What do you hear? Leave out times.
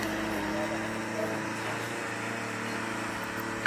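Steady mechanical hum, like a motor or engine running, with a few held tones that waver slightly in pitch.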